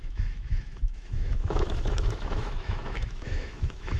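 Bicycle riding over a bumpy dirt trail: a low rumble from wind on the microphone, with irregular thumps and rattles from the bike jolting over the ground.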